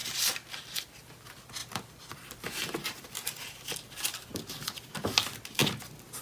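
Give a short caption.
Paper and card being handled: sheets and tags sliding and rustling against each other in short, faint strokes.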